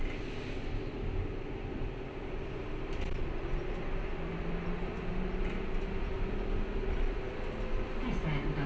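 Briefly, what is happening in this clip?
Inside the cabin of an Ikarus 412 trolleybus under way: a steady electric drive hum with a couple of held tones, over tyre and road rumble, rising and easing a little as the vehicle changes speed.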